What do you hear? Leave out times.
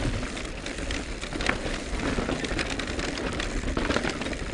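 Cube Stereo Hybrid e-mountain bike descending a rocky, rooty dirt trail at speed: a continuous crunch of tyres over dirt and stones, with the bike clattering over bumps.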